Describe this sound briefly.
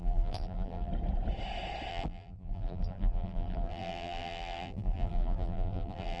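Open-circuit scuba breathing through an EXO-26 full face mask.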